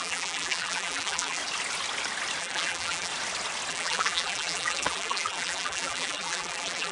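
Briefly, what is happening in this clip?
Small creek's water trickling and splashing: a steady hiss of running water, flecked with many small droplet-like ticks.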